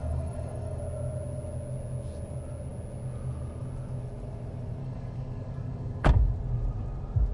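A low steady rumble, then one sharp, loud bang about six seconds in, followed by a smaller knock near the end.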